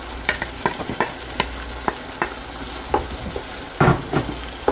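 Wooden spatula tapping and scraping against a bowl and pan as enoki mushrooms are pushed in and stirred through sliced vegetables, about two or three taps a second, with one louder clatter about four seconds in. A faint sizzle of the vegetables frying runs underneath.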